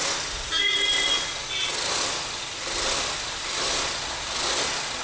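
A Hero Maestro scooter's freshly rebuilt single-cylinder four-stroke engine is started on the electric starter with a short burst about half a second in. It then catches and idles, its level rising and falling gently about once a second.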